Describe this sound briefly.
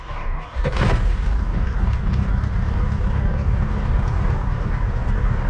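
Cessna Cardinal's four-cylinder Lycoming engine starting, heard from inside the cockpit: a couple of sharp clicks and short bursts.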